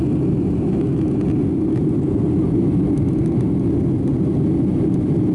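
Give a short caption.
Steady cabin noise inside a Boeing 757-200 climbing after takeoff: engine and airflow noise, a constant low rumble that does not change.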